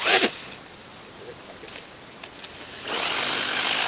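Electric radio-controlled buggies driven hard in snow: a brief burst of motor whine and wheels spinning through snow near the start, then from about three seconds in a second, longer run of whining motor and tyres churning snow close by.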